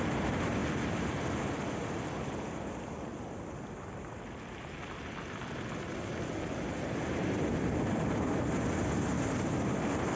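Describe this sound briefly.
Rough surf: waves breaking close by and white foam rushing and hissing up the beach.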